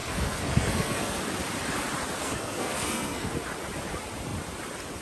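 Sea surf washing onto the beach, a steady rushing noise, with wind buffeting the microphone in low gusts.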